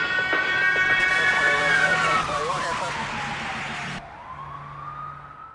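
A police siren wailing: its pitch rises, holds, sinks slowly, then rises again near the end as the sound fades away.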